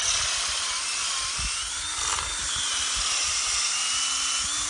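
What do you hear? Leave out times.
Cordless drill running steadily with a 1-1/2-inch spade bit, boring down through lake ice; the motor's whine wavers slightly in pitch as the bit grinds into the ice.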